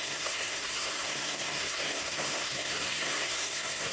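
Tap running steadily into a bathroom basin, the stream splashing into standing water that won't drain away because the drain is blocked.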